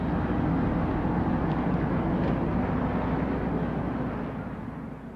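A field of NASCAR Winston Cup stock cars with restrictor-plated V8 engines running on the track: a loud, steady engine drone that fades away near the end.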